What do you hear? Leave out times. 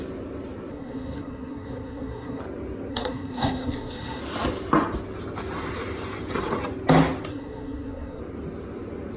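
Hands handling a cardboard pie box and paper coffee filters on a metal baking tray: paper and cardboard scuffing with a few sharp knocks.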